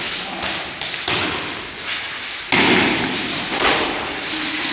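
Sparring blows from gloves and shin guards landing: three sharp smacks, about a second in, the loudest a little past the middle, and another about a second later.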